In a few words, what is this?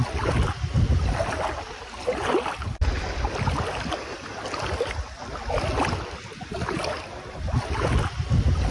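wading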